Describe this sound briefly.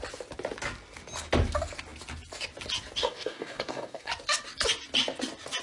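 A dog barking and whining excitedly in greeting after being left alone for hours, with some thumps among the calls.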